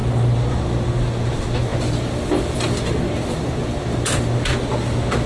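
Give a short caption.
Steady low machine hum of shop equipment.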